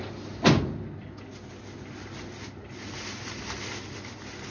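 A single sharp knock about a second in, like something set down on a shop counter. From about three seconds in, thin plastic carrier bags rustle and crinkle as groceries are handled and packed.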